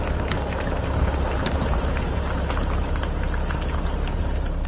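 Vehicle engine idling as a steady low hum, with scattered light clicks of bison hooves walking on the asphalt.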